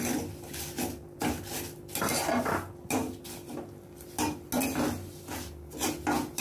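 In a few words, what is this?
spatula on pan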